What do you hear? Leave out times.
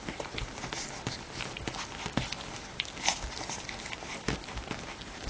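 Newborn puppies suckling at their mother.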